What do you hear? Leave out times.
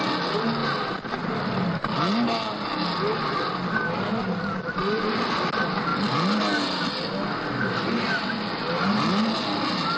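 Racing sports-prototype engines running and revving, their pitch rising and falling again and again. In the later part several engines rev over one another.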